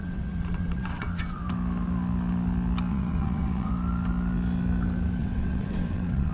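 A 1955 Westinghouse clock radio's speaker giving a faint steady hum, with a thin whistle that slides down in pitch, then rises and falls again as the tuning dial is turned across the band: the whistle of a weak station being tuned through.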